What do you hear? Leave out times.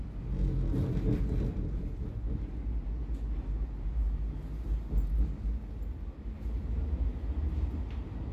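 Cabin sound of a Siemens Combino low-floor tram running between stops.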